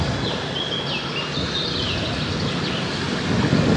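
Low, steady rumble of a motor yacht under way at slow speed, growing a little louder near the end. A small bird calls with a few short, high chirps in the first half.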